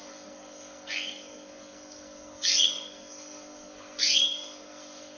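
Canary giving three rising whistled call notes about a second and a half apart, the second and third louder, over a steady low hum.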